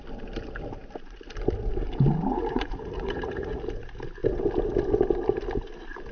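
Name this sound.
underwater ambience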